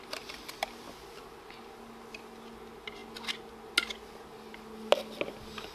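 Tempura batter being whisked in a bowl, with scattered clicks and taps of the whisk against the bowl and a knife on a wooden cutting board, over a steady low hum.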